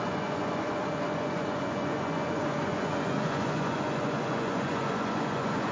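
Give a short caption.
Large cold milling machine running steadily at work.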